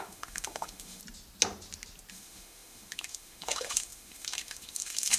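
A ladle scooping menudo broth in a large stainless steel stockpot, the broth splashing and dripping back into the pot several times.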